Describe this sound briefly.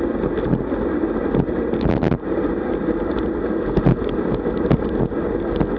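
Wind rushing over the microphone of a bike-mounted camera at about 40 km/h, mixed with the steady noise of road-bike tyres on a dirt road. Frequent short knocks and rattles come from the bike going over bumps.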